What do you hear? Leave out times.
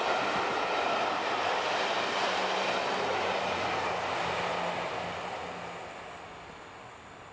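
BR Standard Class 8P three-cylinder Pacific steam locomotive 71000 "Duke of Gloucester" and its coaches passing at speed.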